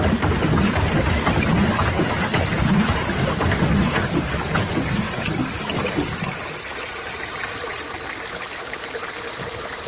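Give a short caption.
Pedal boat on the water.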